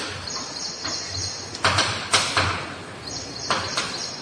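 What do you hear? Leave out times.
Chalk writing on a blackboard: irregular taps as the chalk strikes the board.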